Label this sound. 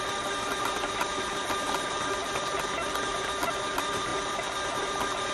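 label printer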